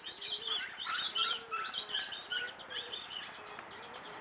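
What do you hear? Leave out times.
A pen of chickens and ducks.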